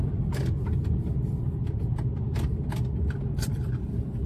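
Diesel engine and road noise of an HGV tractor unit heard from inside its cab as it rolls slowly into a lorry park: a steady low rumble, with a few scattered clicks and rattles from the cab.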